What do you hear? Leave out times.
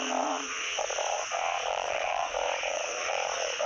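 A dense chorus of many frogs calling at once, with oung (Asian narrow-mouthed frogs) packing the pond in full breeding-season calling.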